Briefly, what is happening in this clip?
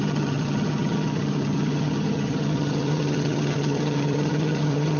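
1969 Chevrolet Camaro Z/28's 302 small-block V8 running at idle with a rough, uneven note.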